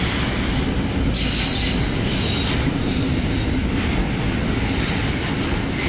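Freight train wagons rolling past on the rails: a steady rumbling rush, with bursts of high-pitched screeching hiss from the wheels between about one and a half and three seconds in.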